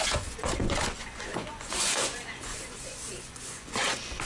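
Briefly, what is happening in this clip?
Hands handling a trading-card box and its shrink-wrapped contents: cardboard rubbing and tapping, and plastic wrap crinkling and tearing in irregular bursts, with a few sharp ticks.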